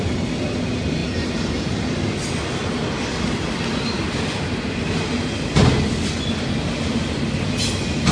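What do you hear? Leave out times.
Autorack freight cars of a CSX train rolling past at close range: a steady rumble of steel wheels on the rails, broken by a few sharp clanks.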